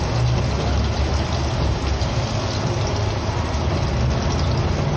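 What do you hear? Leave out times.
Battered squid rings (calamares) deep-frying in a saucepan of hot oil: steady sizzling and crackling, with a steady low rumble underneath.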